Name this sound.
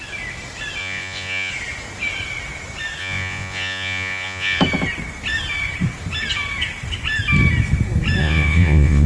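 bird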